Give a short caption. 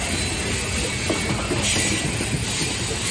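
Covered hopper cars of a freight grain train rolling past at close range: a steady rumble of steel wheels on the rail with small knocks and clatter from the wheels and couplers.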